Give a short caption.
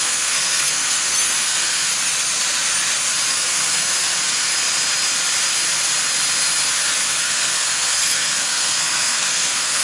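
Hand-held high-speed die grinder running steadily, a high whine over a dense hiss whose pitch wavers slightly as it bites. It is grinding metal off a rotary-engine rotor to take weight out and balance it.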